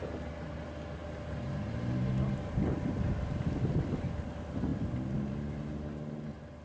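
Boat engine running with a steady hum, its pitch shifting a little a couple of times, with wind buffeting the microphone in the middle and the sound fading away near the end.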